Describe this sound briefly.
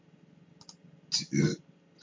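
Scattered short mouth clicks and lip smacks from someone tasting a drink.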